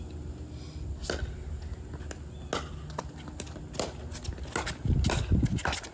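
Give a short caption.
Pickleball paddles striking a hard plastic ball in a rally, each hit a sharp pock.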